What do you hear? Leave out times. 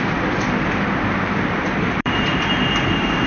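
Steady room noise with a hiss, and faint voices in the background.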